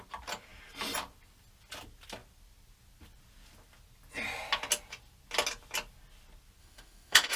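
Small hand tool clicking and scraping on lead-acid battery terminal bolts as the cables are taken off. Scattered short metallic clicks, the loudest about seven seconds in.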